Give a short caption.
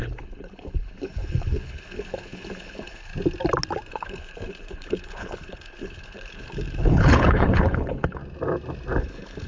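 Scuba diver breathing through a regulator underwater.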